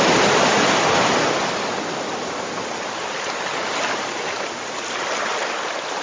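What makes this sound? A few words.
surf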